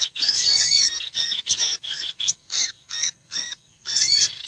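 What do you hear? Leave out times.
Bird-lure recording mixing several small songbirds at once: a chattering sirtu, a noisy sogok ontong and the pinched distress calls of a black-naped monarch. The rapid, high, overlapping chirps repeat without let-up and break off in short gaps. It is a noisy 'bird caught' mix, used to draw wary small birds down to a trap.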